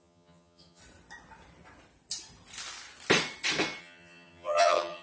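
Eating and drinking noises at a table: a run of loud, noisy mouth and slurping sounds in the middle, then a short high vocal sound that rises and falls about four and a half seconds in.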